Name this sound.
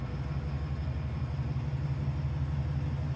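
diesel locomotive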